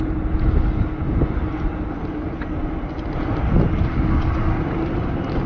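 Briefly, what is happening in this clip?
Wind buffeting the microphone of a moving bicycle, with low rumbling and uneven thumps.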